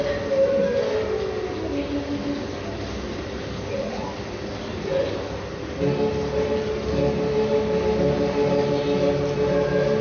Saint-Paul-Trois-Châteaux, France - Neighbour with two chords
Neighbour playing organ, trucks, children, birds.
Sony MS microphone. DAT recorder.